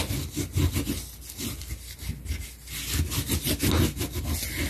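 Bone folder rubbing over cardstock, smoothing down a freshly glued paper panel: faint, irregular scraping strokes, with one short sharp click about four seconds in.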